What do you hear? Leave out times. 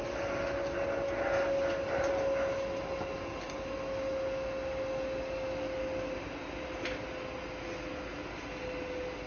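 Class 334 Juniper electric train's traction motors heard from the gangway.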